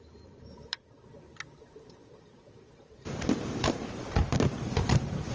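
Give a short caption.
Underwater scuba bubbling and rushing from divers' regulators.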